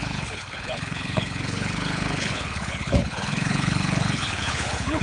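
ATV engine revving in repeated surges as the quad bike drives down into a muddy puddle, with a sharp knock about a second in and a louder one about three seconds in.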